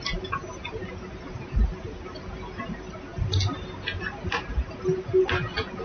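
Sparse light clicks and taps of small objects being handled, a few seconds apart, with the sharpest click about five and a half seconds in.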